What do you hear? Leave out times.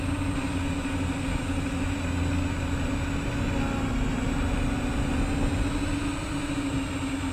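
MJX Bugs 3 quadcopter's brushless motors and triblade propellers whining steadily in flight, heard from the camera mounted on the drone, the pitch wavering slightly with throttle.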